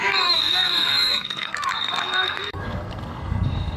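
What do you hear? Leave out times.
Sideline spectators shouting and cheering during a football play.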